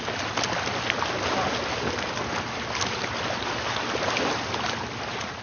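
Steady rush of splashing water with scattered small drips and splashes, fading in at the start and fading out just before the end.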